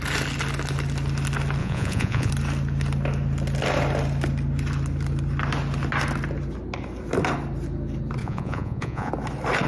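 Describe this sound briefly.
Hard plastic dumbbell-stand pieces being handled and fitted together.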